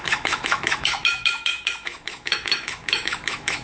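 Egg whites being whisked to a froth by hand with a metal utensil in a small dish, the utensil clicking against the dish about six times a second. Some strokes leave a brief ringing tone, and the beating pauses for a moment about two seconds in.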